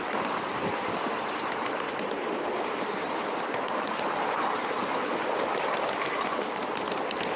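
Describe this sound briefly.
Miniature train on the 7¼-inch gauge line, running steadily along the track: a continuous rumble with irregular sharp clicks as the wheels cross rail joints and points.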